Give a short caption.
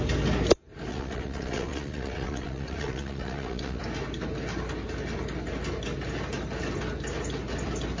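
Diesel semi truck idling steadily.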